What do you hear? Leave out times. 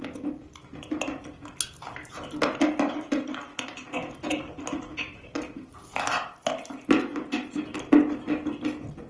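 Close-miked chewing of dry chalk pieces mixed with cream: irregular crunches and clicks with wet, sticky mouth sounds.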